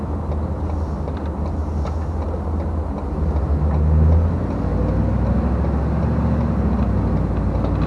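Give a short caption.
RV campervan driving on a highway: steady engine and road rumble.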